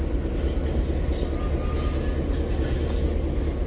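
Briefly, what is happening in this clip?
Diesel shunting locomotive's engine running steadily beside a stationary steam locomotive, a constant low rumble.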